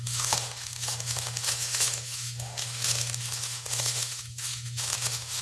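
Thin frosted plastic bag crinkling and crackling in irregular bursts as it is torn open and a phone case is pulled out of it.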